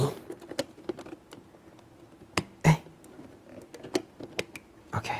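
Scattered light clicks and taps of small objects being handled by hand, with a short breathy vocal sound at the start and another near the end.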